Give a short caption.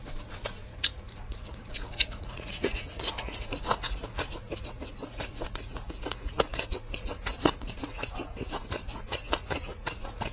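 Close-miked crackling and crunching of crispy fried chicken being torn apart by hand and chewed, a dense run of sharp crackles.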